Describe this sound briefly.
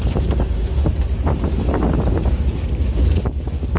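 A vehicle driving over a rough dirt road: a steady low rumble with wind buffeting the microphone, and frequent knocks and rattles from the bumpy surface.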